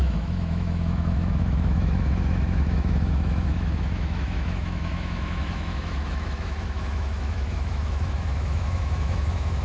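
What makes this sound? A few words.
motorcycle engine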